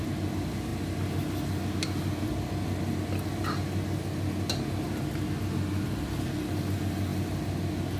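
A spatula stirring a stew of chicken and vegetables in a pan, with a few light clicks against the pan, over a steady low hum.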